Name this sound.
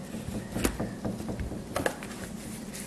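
DVD case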